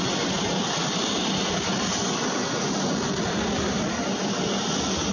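Boeing 737-800's CFM56-7B turbofan engines running steadily as the jet taxis, a high whine over a low hum.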